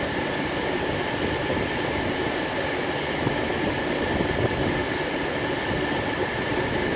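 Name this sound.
machinery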